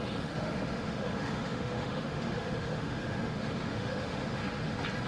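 Steady rushing of a gas wok burner's flame, with hot oil sizzling in the wok. Faint scattered ticks come as fish balls and fish cake slices are dropped into the oil.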